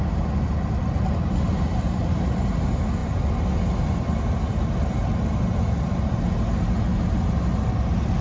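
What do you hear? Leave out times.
Ford Bronco driving: a steady rumble of engine, tyre and wind noise.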